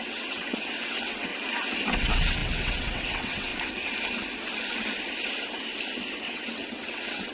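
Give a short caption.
Water splashing and sloshing.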